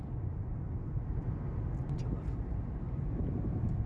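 Steady low rumble of a car's cabin noise while it drives along a highway.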